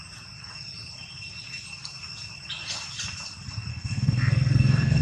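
Steady high-pitched chirring of insects in the grass, with faint scattered rustles and clicks. A low hum swells about three and a half seconds in and runs to the end.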